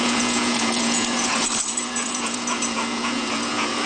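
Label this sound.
dog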